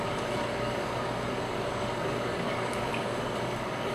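Steady low background hiss of room tone with a faint hum, and no distinct sounds.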